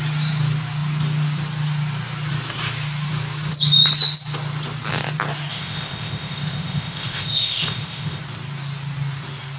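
High, short chirping calls, about one a second, with a louder cluster about four seconds in, over a steady low hum.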